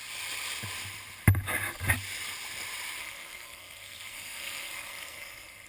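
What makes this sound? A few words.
boat wake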